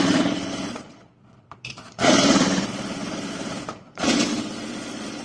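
Industrial sewing machine fitted with a gathering foot, stitching gathers into a strip of fabric in three short runs. Each run starts loud and eases off, with brief pauses between.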